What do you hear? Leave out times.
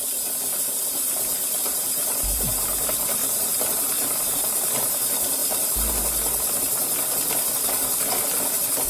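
Wimshurst machine's disks turning by hand crank: a steady whirring hiss from the mechanism.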